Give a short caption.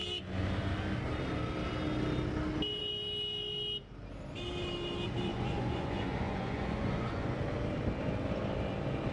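City road traffic heard from inside a moving car.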